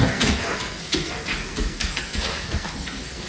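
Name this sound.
frying pan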